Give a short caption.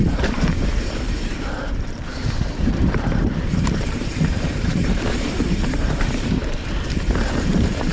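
Trek Fuel EX 7 full-suspension mountain bike ridden along a wet, sandy trail: a steady rush of wind on the action camera's microphone, tyre noise, and frequent knocks and rattles over bumps.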